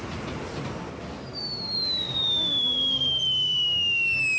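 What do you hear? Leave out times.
A rushing noise.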